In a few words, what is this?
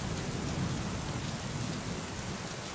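thunderstorm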